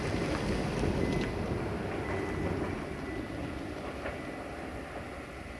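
Rumble of a diesel passenger train moving away along the line, fading steadily into the distance.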